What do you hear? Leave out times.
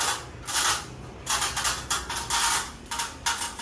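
Sheet-metal casing of a ceiling cassette air-conditioner indoor unit scraping and rattling as it is handled up into the ceiling opening: about ten short, irregular scrapes.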